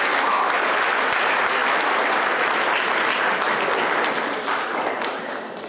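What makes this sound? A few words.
applause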